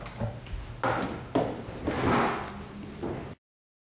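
Kitchen equipment being handled while setting up to strain blended almond milk through a nut milk bag: two sharp knocks, a brief rushing sound, then another light knock, after which the sound cuts off abruptly.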